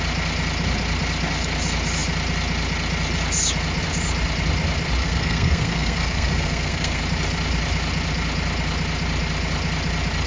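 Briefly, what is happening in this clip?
Truck engine idling steadily, a continuous low hum that does not change. The truck is a blue box-bodied garbage truck, and it gives off the strong smell remarked on just before.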